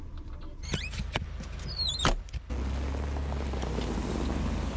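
A few sharp knocks and a short falling squeak, then, from about halfway in, steady wind buffeting the microphone out on open ice.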